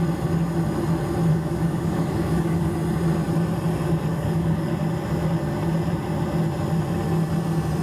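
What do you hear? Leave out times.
Gas furnace starting up: a steady motor whine while the igniter glows.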